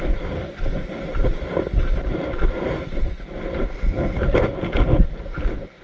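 A hiker's footsteps on a dirt trail, soft thumps about twice a second, with wind rumbling on the microphone.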